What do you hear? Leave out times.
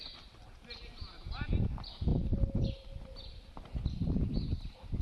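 Horse cantering on a sand arena: hoofbeats in a steady rhythm. Wind rumbles on the microphone in loud gusts.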